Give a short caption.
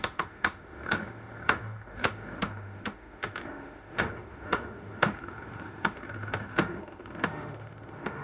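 Plastic-and-metal Beyblade Burst spinning tops whirring on a plastic stadium floor.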